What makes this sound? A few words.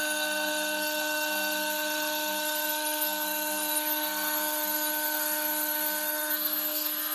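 CNC router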